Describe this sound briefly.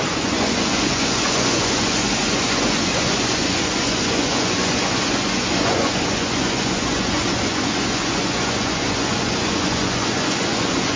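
Plasser & Theurer PM 1000 URM track rehabilitation machine at work: a steady, dense mechanical noise of engines, conveyors and pouring ballast and gravel.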